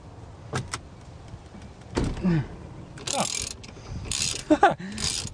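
Half-inch-drive ratchet with a 19 mm socket on a long extension working a steering-wheel nut. Two sharp clicks come about half a second in, then three short bursts of rapid ratchet clicking, with strained grunts in between as the nut is loosened.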